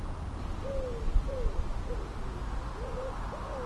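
A bird's short hooting calls, each note rising then falling in pitch, repeated about twice a second from about a second in, over a low rumble of wind on the microphone.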